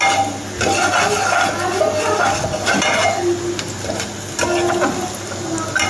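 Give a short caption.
Minced garlic sizzling in a little oil in an aluminium saucepan, being lightly browned, while a plastic spatula stirs and scrapes around the pan with frequent sharp clicks.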